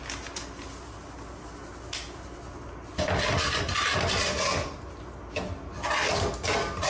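Metal tongs stirring and tossing greens in a frying pan on the stove, scraping and clattering against the pan in two bursts, the first about three seconds in and the second near the end. Before that, only a few faint clicks.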